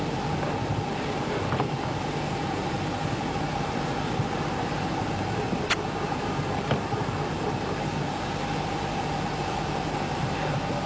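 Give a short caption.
Steady, loud background noise with a constant hum and a steady high tone, broken by a few sharp clicks.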